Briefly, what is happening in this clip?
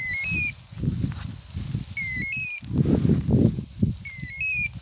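Dry grass and tall weed stalks rustling and crunching as someone walks through them.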